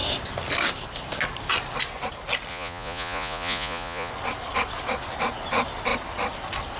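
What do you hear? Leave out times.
A French Mastiff (Dogue de Bordeaux) sniffing right at the microphone in short, quick snuffles.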